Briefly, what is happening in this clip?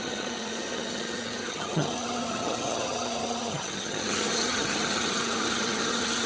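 Steady electrical mains hum under a low hiss.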